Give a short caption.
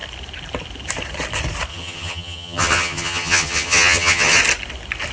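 Food packaging crinkling as it is handled.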